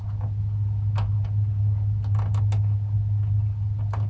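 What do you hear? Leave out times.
Irregular small clicks and taps as a PCI graphics card is handled and pressed into its slot on a Power Mac G3 logic board, over a low steady hum.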